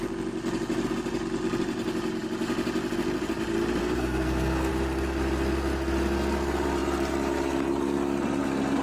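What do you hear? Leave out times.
Chrysler 55 hp two-stroke outboard motor cold-started on the key after priming.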